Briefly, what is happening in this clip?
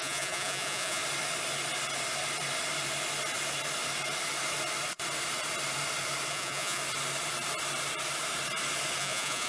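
Handheld heat gun running steadily, its fan blowing with a constant low motor hum, as it shrinks heat-shrink tubing onto an antenna.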